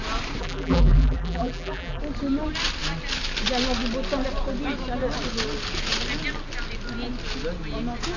audresseles, markttag, stände und wind
markttag am morgen, diverse stände, passanten und winde
fieldrecordings international:
social ambiences, topographic fieldrecordings